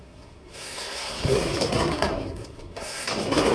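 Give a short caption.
Corrugated metal roofing sheets sliding and scraping against each other in three long, swelling rasps.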